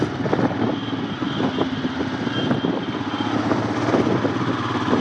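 Royal Enfield Himalayan motorcycle's single-cylinder engine running steadily while riding along a road, with road and wind noise.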